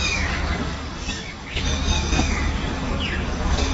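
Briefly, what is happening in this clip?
Birds calling.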